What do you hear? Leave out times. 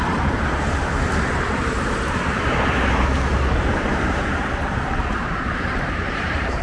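Street traffic noise.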